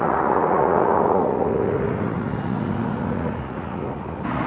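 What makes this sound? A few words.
car engine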